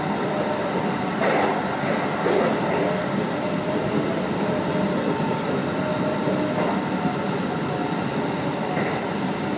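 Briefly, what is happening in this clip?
JR 711 series electric multiple unit running at speed, heard from inside the front of the car: a steady rumble of wheels and running gear with a faint steady hum, broken by a few sharp knocks from the track.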